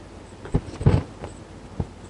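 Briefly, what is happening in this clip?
Stranded embroidery floss drawn through cotton fabric while working an outline stitch.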